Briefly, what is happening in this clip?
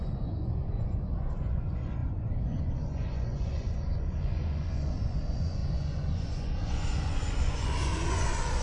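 Electric ducted-fan whine of a Freewing F-22A Raptor 90mm RC jet, loudest early on as it takes off and climbs away. The whine slowly falls in pitch and level.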